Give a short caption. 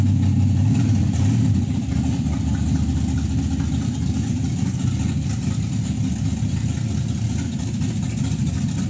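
Carbureted V8 engine of a V8-swapped Datsun 240z running steadily at idle.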